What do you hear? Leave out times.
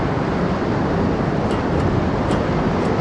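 Steady rush of churning whitewater as a canoe runs through a river rapid.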